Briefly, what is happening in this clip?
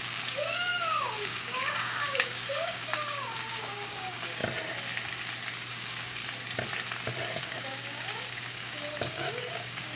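Diced potatoes, onions, jalapeños and bell peppers sizzling steadily as they fry in a pan.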